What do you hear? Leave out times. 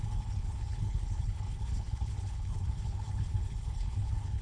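Motorcycle engine running at low speed under a steady low rumble, heard from the bike itself.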